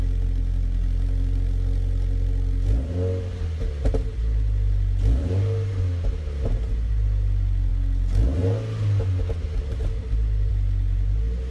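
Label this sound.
car exhaust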